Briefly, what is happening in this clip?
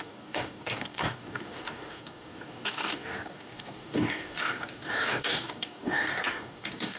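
Irregular metallic clicks and scrapes of a steel pick and a screwdriver prying at a notched snap ring in the aluminium bore of an air-conditioning receiver-drier, trying to work the ring out of its groove.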